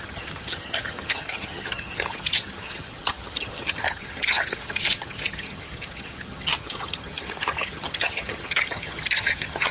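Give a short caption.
A miniature horse biting and chewing a banana peel held to its mouth: an irregular run of short chewing clicks.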